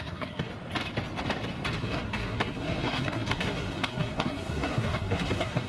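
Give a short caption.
A narrow-gauge steam train.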